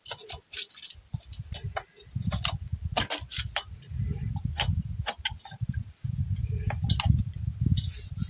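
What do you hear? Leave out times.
Light metallic clicks and clinks of a roller timing chain and cam sprocket being handled and fitted at the cylinder head of a Yamaha Big Bear 350 engine.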